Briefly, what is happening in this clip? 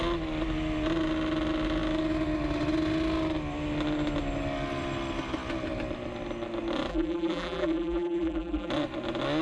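Two-stroke ATV engine running under way.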